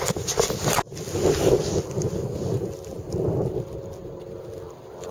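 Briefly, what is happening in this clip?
Wind noise on the microphone of a handheld camera.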